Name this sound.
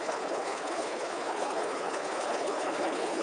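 model train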